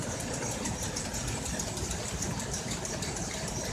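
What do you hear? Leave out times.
Shiva DR II rapier looms weaving together: a steady, loud mechanical clatter of rapid, even beats that never pauses.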